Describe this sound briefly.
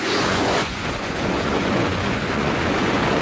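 Loud, steady rush of freefall wind buffeting the microphone during a tandem skydive.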